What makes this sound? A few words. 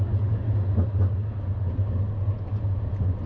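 tram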